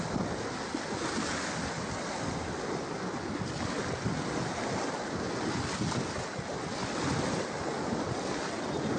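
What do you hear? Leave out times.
Gusty wind buffeting the microphone over choppy water washing and lapping at the shore.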